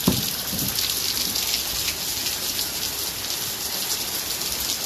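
Heavy rain pouring down, a steady hiss of rain falling on surfaces, with a brief thump just after the start.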